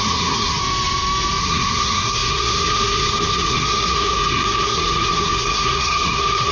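GEPRC Crown HD cinewhoop FPV drone's brushless motors and ducted propellers whining at a steady pitch over a low rumble.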